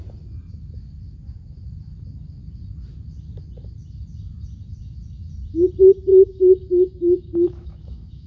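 Greater coucal calling: a run of about seven deep, evenly spaced hoots, roughly three a second, starting about five and a half seconds in.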